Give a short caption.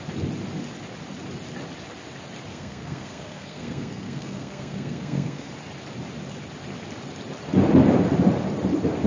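Heavy rain falling steadily, with rolling thunder over it.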